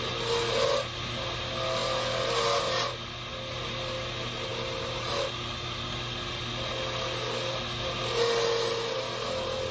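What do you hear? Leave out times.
A power tool's motor running steadily.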